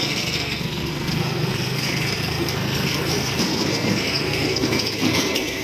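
Farm tractor's diesel engine running steadily as it pulls a trailer slowly past.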